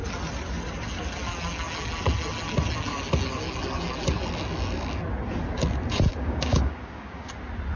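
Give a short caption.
A screwdriver working a screw on a plastic electrical backbox.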